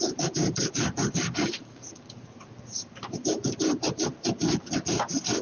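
Kitchen knife sawing into a fresh lime's rind with quick back-and-forth strokes, several a second, in two runs separated by a pause of over a second: the two crossing cuts that split the lime into quarters without cutting through.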